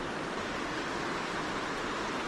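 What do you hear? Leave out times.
Fast-flowing river rushing steadily past, an even wash of water noise.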